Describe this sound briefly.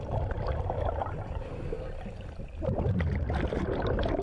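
A scuba diver breathing through a regulator, heard underwater.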